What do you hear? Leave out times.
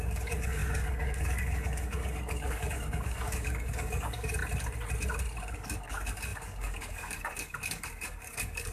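Small boat's motor running steadily under way, with a heavy low rumble.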